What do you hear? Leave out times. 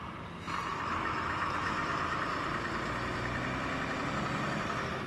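Heavy lorries driving past with their diesel engines running, and long horn blasts sounding over the engines at times.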